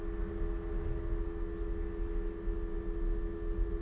inside the telephone box ... the kiosk is now defunct ... bought for a £1 ... houses a defibrillator ... that produces the constant low level electrical hum ... and a container for newspapers ... recorded with Olympus LS 14 integral mics ... passing traffic etc ...
England, United Kingdom, 1 January 2020